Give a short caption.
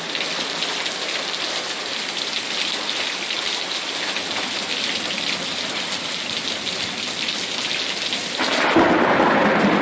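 Steady rain falling.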